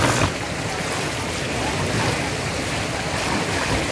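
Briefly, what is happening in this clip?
Water splashing and sloshing steadily as people wade and splash through a shallow swimming pool.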